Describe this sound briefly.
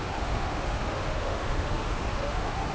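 Kamo River water rushing steadily.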